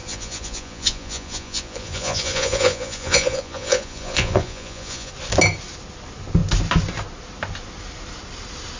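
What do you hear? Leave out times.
Small metal parts and hand tools clicking and tapping as they are handled, with two short scraping passes.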